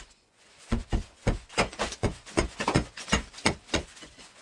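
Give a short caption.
Demolition work: irregular heavy hammer blows breaking up masonry, with rubble clinking and falling.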